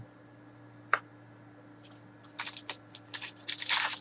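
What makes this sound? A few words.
card pack wrapper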